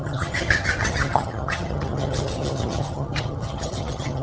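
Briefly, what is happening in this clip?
Hands rubbing together to spread hand sanitizer.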